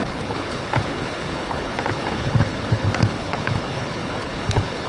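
Scattered light crackles and clicks of dry leaf litter and twigs, as from slow, careful steps on a leaf-covered forest floor, over a steady outdoor hiss.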